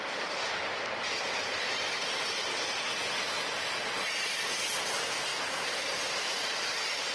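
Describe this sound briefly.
Double-stack intermodal freight train's well cars rolling past on steel wheels, with a steady rumble and a high screech that rises and fades at times.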